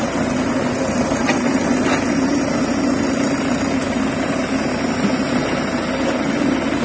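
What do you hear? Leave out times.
Diesel engines of a JCB 3DX backhoe loader and Mahindra tractors running steadily under load as soil is loaded and the laden trolleys are pulled away.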